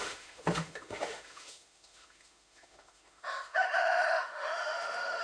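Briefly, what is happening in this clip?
Water scooped with a plastic dipper and poured and splashed into a plastic basin.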